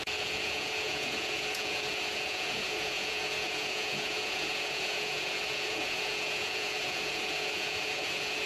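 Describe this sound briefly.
Anycubic Kobra Max 3D printer running mid-print: its cooling fans whir steadily over a steady hum.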